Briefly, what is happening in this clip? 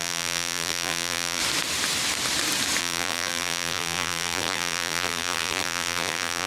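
Steady light rain falling through oak leaves.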